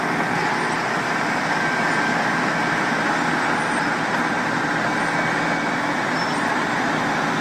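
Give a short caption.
Machinery running steadily with a constant hum and a continuous noisy rush, unchanging throughout.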